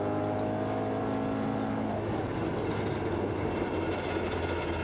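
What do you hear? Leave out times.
Rally car engine heard on board, pulling hard up through the gears on a gravel stage: the revs climb in long rising sweeps and drop at each gear change, over a steady rush of tyre and gravel noise.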